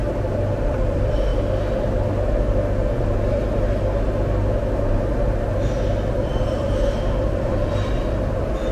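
A loud, steady mechanical hum and rumble of kitchen equipment, with light clinks of stone dizi pots being handled a few times, mostly in the second half.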